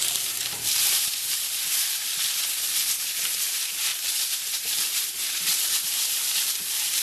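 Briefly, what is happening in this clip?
Asparagus spears sizzling and crackling in hot oil in a skillet as they are turned with tongs. The popping comes from rinse water left on the spears hitting the oil.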